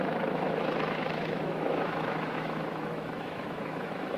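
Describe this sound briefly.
Police helicopter flying overhead.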